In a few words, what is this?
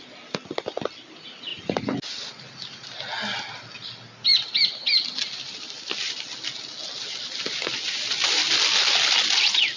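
plastic bag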